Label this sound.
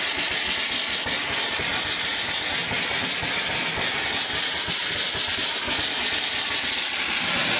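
miniature train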